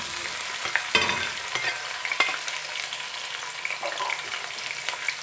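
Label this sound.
frying onions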